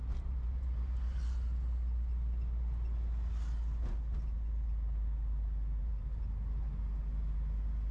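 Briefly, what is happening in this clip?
Volkswagen Kombi van on the move, heard from inside the cab: a steady low rumble of engine and road noise.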